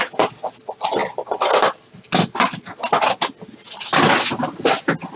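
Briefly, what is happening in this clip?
Trading-card box being unwrapped and opened by hand.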